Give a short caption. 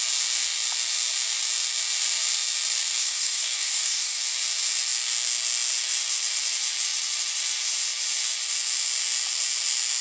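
High-voltage electrical discharge hissing steadily: a dense, high-pitched hiss with faint steady tones beneath. It starts abruptly.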